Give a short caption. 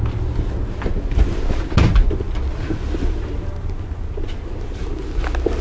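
Footsteps across a travel trailer's floor with handheld camera-handling noise and a low steady rumble.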